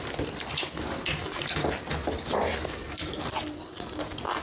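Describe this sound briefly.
Close-up eating sounds of two people chewing rice and egg curry eaten by hand, with irregular wet mouth clicks and smacks.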